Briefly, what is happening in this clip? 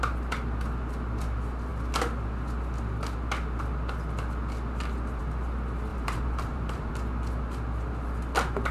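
A deck of tarot cards being shuffled by hand, the cards giving soft, irregular clicks and flicks as they slide into each other, over a steady low hum.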